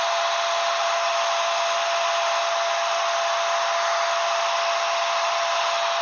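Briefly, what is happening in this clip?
Helicopter in flight heard from inside the cabin: a steady, loud rushing noise with one constant high-pitched whine.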